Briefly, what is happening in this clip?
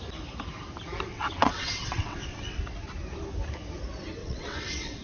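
Hard plastic toy jeep parts and wheels being handled and fitted by hand: scattered clicks and knocks of plastic on plastic.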